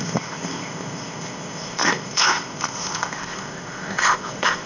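Handling noises from unboxing small accessories: a few sharp clicks and rustles of parts and packaging, the loudest two about two seconds in, under half a second apart, with fainter ticks around them.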